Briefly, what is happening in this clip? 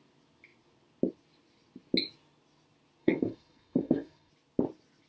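Felt-tip marker writing on a whiteboard: about ten short, sharp taps as the tip strikes the board, irregularly spaced and bunched in pairs.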